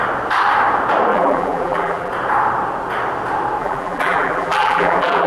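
Table tennis rally: a celluloid-type ball clacking back and forth off rubber paddles and the table top in an irregular run of sharp taps, each with a short echo.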